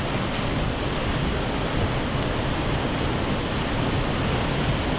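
Steady rushing noise aboard a boat below a dam outflow: wind on the microphone mixed with fast water moving around the hull.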